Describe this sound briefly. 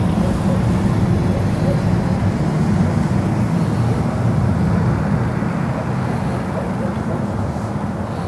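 Outdoor rumble of city traffic with wind buffeting the microphone.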